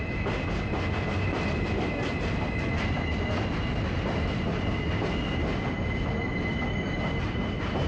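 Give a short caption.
New York City Subway train on elevated track, its wheels squealing in several high, held tones that shift in pitch.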